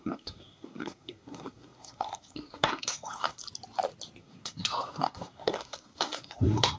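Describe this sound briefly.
Close-up chewing of pieces of baked clay pot coated in white paste: dense, irregular sharp crunches as the dry clay breaks between the teeth.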